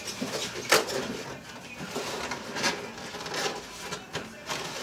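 A foam packing insert holding a steel fire pit bowl being handled and lifted: a series of short rubbing and scraping sounds, with a sharp knock about a second in.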